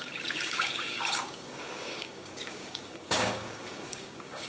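Water poured from a glass measuring jug into a glass bowl, a faint splashing trickle in the first second or so. About three seconds in comes one sharp knock of glass on a hard surface.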